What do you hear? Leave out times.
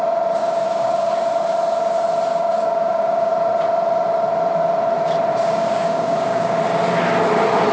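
Air spray gun hissing as primer is sprayed onto plastic motorcycle body panels, with short breaks in the hiss as the trigger is let off.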